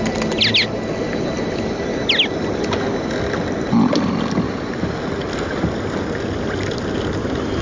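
Soft sea ambience: water around a small fishing boat. Two short, high falling chirps come about one and two and a half seconds in, and a single knock about four seconds in.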